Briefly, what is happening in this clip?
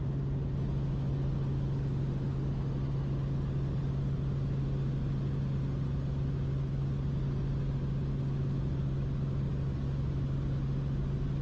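Robinson R44 helicopter in flight, heard from inside the cabin: a loud, steady drone of the six-cylinder Lycoming piston engine, transmission and rotors, with a strong low hum that never changes.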